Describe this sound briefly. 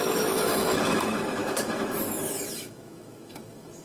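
Drill press running with a copper disc mounted on a bolt in its chuck, a file held against the spinning edge to round it: a steady motor hum under a scraping rasp of file on metal, louder in stretches.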